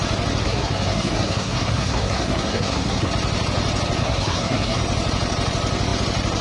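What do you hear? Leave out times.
Homemade table-mounted circular saw ripping lengthwise through a long hardwood beam under load: a steady, even drone from the drive and spinning blade, with the hiss of the blade cutting over it.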